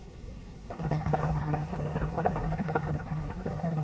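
Hookah water bowl bubbling as smoke is drawn through the hose, starting about a second in: a steady low gurgle with rapid bubbling that lasts about four seconds.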